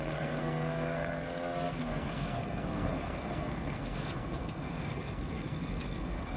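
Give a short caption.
Race truck's engine at full run around a dirt oval, rising in pitch as it speeds up along a straight and dropping as it backs off, several times over.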